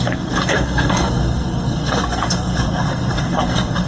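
Light, scattered clicks and taps of hand work on a stereo receiver's FM tuner during alignment, the sharpest about a second in, over a steady low hum.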